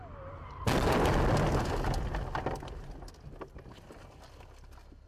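Car collision heard from inside the dashcam car: a sudden loud crash of impact about half a second in, loud noise that fades over the next couple of seconds, then scattered clicks and ticks.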